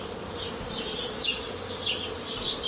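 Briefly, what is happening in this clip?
Bees buzzing in a flowering linden tree, a steady hum, with short high chirps scattered through it.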